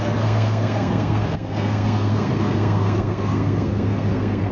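Single-engine turboprop airplane on the ground with its propeller turning, giving a steady low drone. The drone briefly drops about one and a half seconds in.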